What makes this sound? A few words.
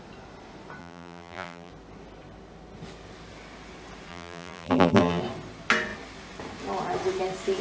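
frying pan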